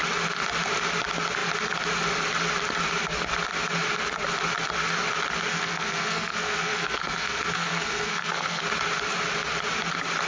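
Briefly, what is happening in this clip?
Steady rain falling: a dense, even hiss dotted with the tap of individual drops.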